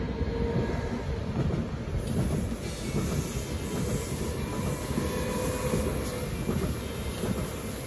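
Two coupled RABe 524 electric multiple units running past on the line, with the steady rolling noise of their wheels on the rails.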